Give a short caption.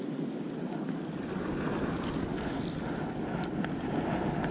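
Sea surf washing steadily on the beach.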